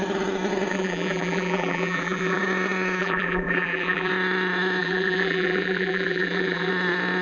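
Small nitro engine of an HPI Savage radio-controlled monster truck idling steadily at an even pitch. There is a brief bump about three and a half seconds in.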